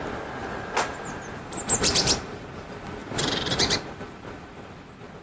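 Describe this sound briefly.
Eurasian magpies chattering.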